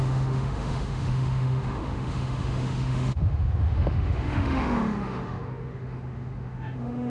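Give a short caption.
Nissan 350Z's V6 heard from inside the cabin while driving, a steady engine drone under road noise.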